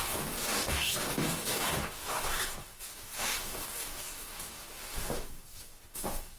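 Styrofoam packing blocks squeaking and scraping against each other and a plastic bag crinkling as a heavy industrial sewing machine head is pulled out of its foam packaging, with short squeaks and a few knocks.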